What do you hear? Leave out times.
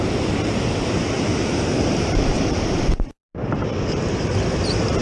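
Ocean surf breaking and washing up the beach, with wind on the microphone.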